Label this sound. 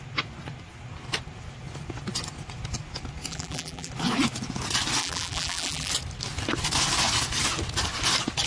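paper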